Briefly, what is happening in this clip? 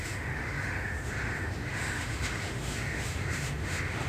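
Dry red dirt blocks crushed and crumbled between bare hands, powder and grit pouring back into the basin.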